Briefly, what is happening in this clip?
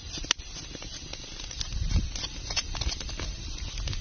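Steady hissing with frequent scattered crackles and clicks, the sound of food cooking over a fire.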